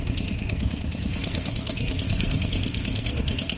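A steady engine-like drone, as of a motor running, with a fast high-pitched ticking over it.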